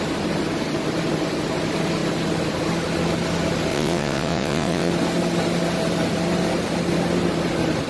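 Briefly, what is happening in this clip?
Laser cutting machine running, a steady hum over an even whoosh of air noise.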